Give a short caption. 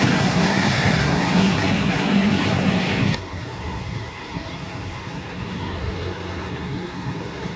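Rice combine harvester's diesel engine running steadily at working speed.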